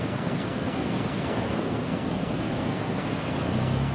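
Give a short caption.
Waves breaking and surging, with wind on the microphone, over the low steady hum of a fishing boat's engine.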